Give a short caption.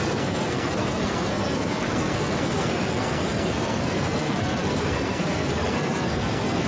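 Waterfall: water pouring and splashing in a low, steady, unbroken rush.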